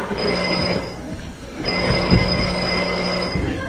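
Telephone ringing twice, a short ring and then a longer one.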